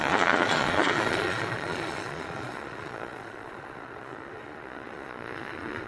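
The last wagons of a long steel freight train rolling past on the rails, then the sound dying away over a few seconds as the train moves off into the distance.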